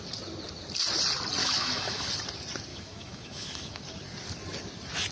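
Wet cast net being hauled out of a pond by hand: one sharp splash about a second in, with water running off the net for a second after it, then a few faint splashes.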